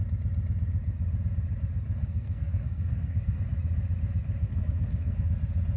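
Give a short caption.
Harley-Davidson Fat Boy's Milwaukee-Eight 114 V-twin idling steadily through a Vance & Hines stage 1 exhaust, a deep, even rumble with no revving.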